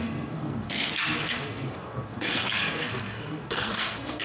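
Shots from .22 rimfire target rifles on a prone firing line: about five sharp cracks at uneven intervals, each followed by a short echo off the range.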